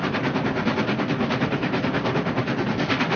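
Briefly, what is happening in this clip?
Ivatt Class 2 2-6-2T steam tank locomotive working up a gradient, its exhaust beats coming in a quick, steady stream over the rumble of wheels on rail.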